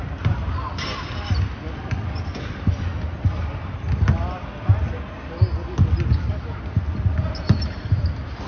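A basketball bouncing and dribbling irregularly on a hardwood gym floor, with sharp clicks among the low thumps, during play in a large indoor gym.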